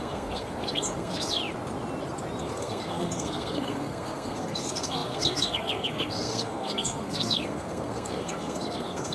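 Small songbirds calling in the open: scattered sharp, high downward-sweeping chirps and a few quick rapid trills over a steady background hiss. The sound cuts off abruptly near the end.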